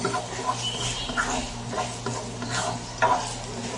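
Plastic spatula stirring and scraping garlic, ginger and onion around an oiled nonstick wok, with the oil sizzling underneath. Sharper taps of the spatula against the pan right at the start and about three seconds in.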